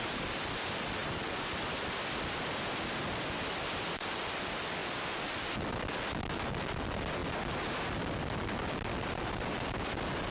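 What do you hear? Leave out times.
A large forklift running while it moves a boat on its forks, heard as a loud, steady rushing noise with no clear engine note.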